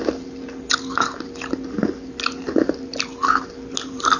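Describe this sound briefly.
Close-up mouth sounds of biting into and chewing a thick, wet black pot paste.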